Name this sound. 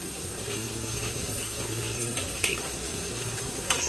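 engine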